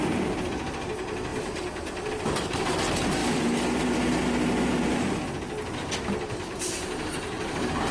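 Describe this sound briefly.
Natural-gas-powered automated side-loader garbage truck driving up and pulling in to a curbside cart: the engine running and rising and falling in pitch as it moves.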